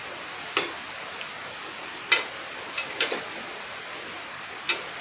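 Perforated steel spoon clinking against a stainless steel pan while stirring pav bhaji: about five sharp taps at irregular intervals, two of them close together in the middle.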